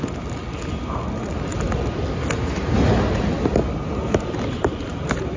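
Foil-lined insulated cooler bag being handled: light rustling and several sharp clicks, the loudest about halfway through and at the very end, over steady background noise.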